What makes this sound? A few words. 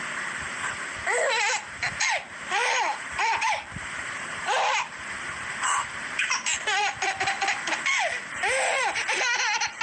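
baby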